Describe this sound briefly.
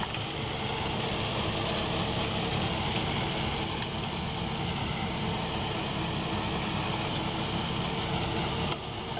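A John Deere 5210 tractor's 50 hp diesel engine runs steadily under load while it drives a rear-mounted rotavator through the soil.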